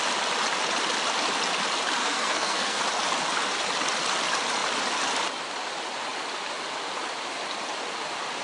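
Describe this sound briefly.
Mountain stream water running over rocks and a small cascade in a steady rush.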